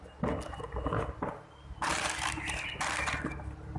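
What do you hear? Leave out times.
Shoebox tissue paper rustling and crinkling in several short bursts as a leather shoe is lifted out and handled.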